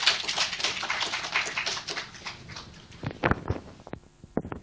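Audience applause: a dense patter of hand claps that thins out and dies away after about two and a half seconds. Then a few separate knocks and thumps follow, the loudest about three and a half seconds in.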